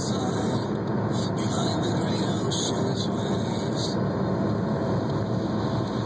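Steady low rumble of a car driving on a snow-covered road: engine and tyre noise.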